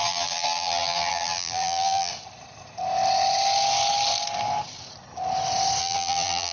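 RC drift car's motor whining at a steady high pitch over a hiss of wheels and gears, cutting out twice for about half a second as the throttle is let off, then creeping up in pitch near the end.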